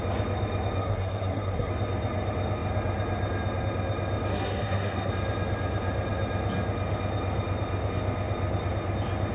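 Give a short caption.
Train standing idle in a station, its locomotive equipment running: a steady low hum with several held tones.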